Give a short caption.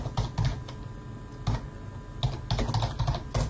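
Typing on a computer keyboard: irregular runs of keystrokes.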